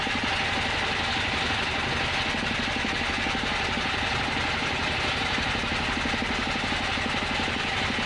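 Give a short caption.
Fishing boat's engine running steadily at trolling speed with a fast, even pulse, over a hiss of water and wind.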